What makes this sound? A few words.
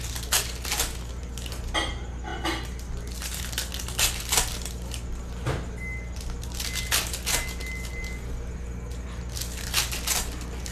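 foil wrapper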